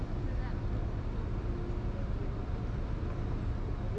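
Steady low rumble of a running vehicle engine, with a constant hum, and faint voices talking in the background.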